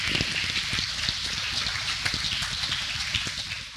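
Audience applauding, a steady patter of many hands clapping that fades out at the end.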